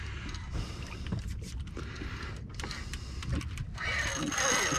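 Fishing reel being worked against a hooked shark, its gears whirring with a thin high whine that grows louder about four seconds in, over a low steady rumble of wind and water.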